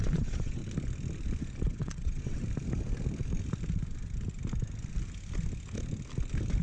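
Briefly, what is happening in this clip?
Mountain bike descending a dirt forest singletrack: a steady low rumble of tyres and trail vibration, with frequent clicks and knocks as the bike rattles over roots and rocks.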